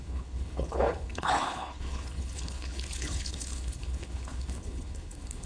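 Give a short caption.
Close-miked eating of cold milmyeon noodles and dumplings: chewing and small mouth and utensil clicks.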